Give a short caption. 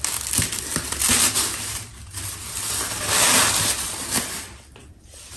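Fabric hair wrap rustling in irregular bursts with short pauses as it is handled and unwound from the head.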